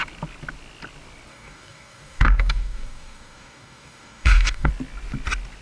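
Two hollow thumps about two seconds apart as the RC boat's hull knocks against the side of a larger boat, with water lapping faintly between them.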